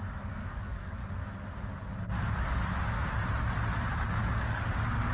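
Steady low rumble and hiss of outdoor background noise, stepping up in level about two seconds in.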